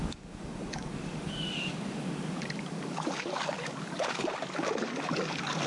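Water splashing and slapping against the side of a kayak: a busy run of irregular splashes in the second half as a hand reaches into the water, with wind rumbling on the microphone at the start.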